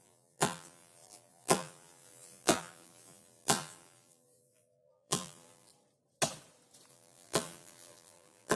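Axe chopping into the trunk of a tree being felled: nine sharp blows about a second apart, with a short break midway.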